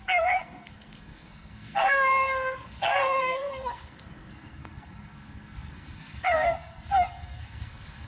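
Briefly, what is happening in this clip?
Beagles baying on a rabbit's trail, a mix of short chop barks and longer drawn-out bawls in irregular bursts, the sign of the pack running the rabbit.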